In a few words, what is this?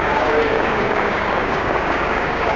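applause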